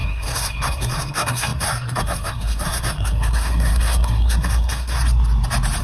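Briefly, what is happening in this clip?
Ballpoint pen writing by hand on workbook paper: faint, quick scratching strokes.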